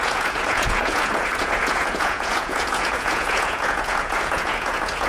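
Audience applauding: many hands clapping together in a dense, steady patter that begins to thin out near the end.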